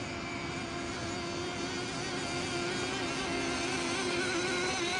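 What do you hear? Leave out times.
Several radio-controlled race boats running flat out together, their motors making many overlapping whining tones that waver as the boats turn.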